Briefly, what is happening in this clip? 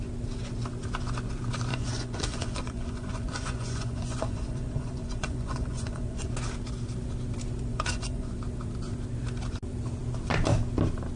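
Paper rustling and page handling on a small spiral-bound Rollbahn notebook: light scratchy rustles and clicks as the cover and pages are turned, with a few sharper taps.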